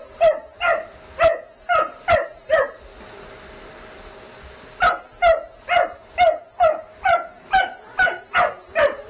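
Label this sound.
dog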